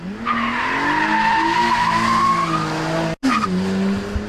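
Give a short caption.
BMW 330i E90's N52 straight-six revving hard while the rear tyres squeal through donuts, each long, high squeal wavering up and down with the engine. The custom limited-slip differential holds throughout, as the driver judges it. Several spins follow one another, each breaking off abruptly.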